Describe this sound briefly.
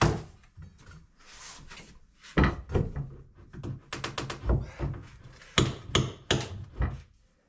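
Repeated wooden knocks and thunks of old floorboards being prised up with a long pry bar.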